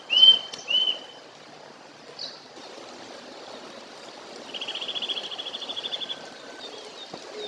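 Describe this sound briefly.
Eurasian nuthatch singing.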